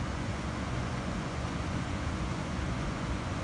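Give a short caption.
Steady rush of shallow river water flowing over a rocky bed, an even hiss with no breaks or single splashes standing out.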